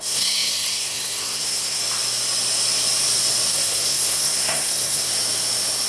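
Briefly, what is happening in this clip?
Compressed air hissing through a hose into a converted fiberglass water-softener tank as it is pressurized. The hiss starts suddenly and loud.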